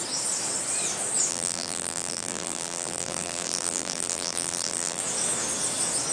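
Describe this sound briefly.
Many birds chirping and calling at once: a dense stream of short, high chirps over a steady background hiss.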